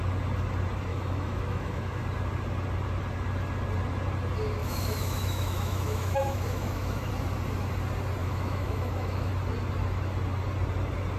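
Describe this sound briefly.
DD51 diesel-hydraulic locomotive idling while standing, its twin V12 diesel engines giving a steady low hum.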